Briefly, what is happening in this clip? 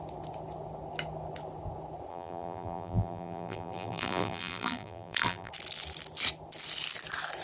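Glitter slime handled with bare fingers, giving faint sticky clicks.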